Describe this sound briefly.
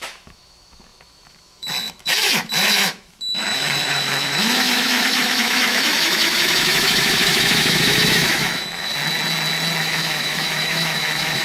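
Cordless drill driving two screws into wall studs: a few short trigger taps.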